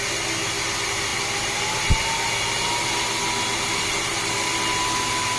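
Robot vacuum-mop running with a steady whirring noise and a faint tone that slowly rises in pitch. A single short thump comes about one and a half seconds in.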